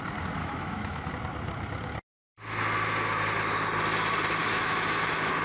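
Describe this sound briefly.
Tractor diesel engines running steadily, with engine and ground noise.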